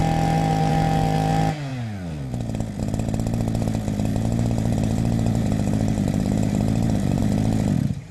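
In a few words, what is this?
brush cutter engine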